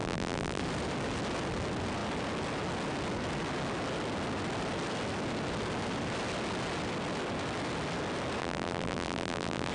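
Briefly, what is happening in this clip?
Loud, steady rush of airflow buffeting the microphone of a camera mounted on a hang glider's wing in flight.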